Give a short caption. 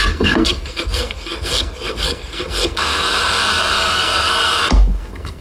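Hand woodworking on wood: a bench plane taking repeated strokes along a wooden block, shaving it down, with stretches of steady rubbing between runs of strokes.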